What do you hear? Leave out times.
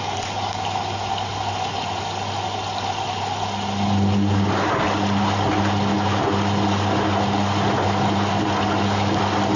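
Whirlpool FL 5065 front-loading washing machine tumbling its load in rinse water: the drum motor hums and water sloshes as the drum turns.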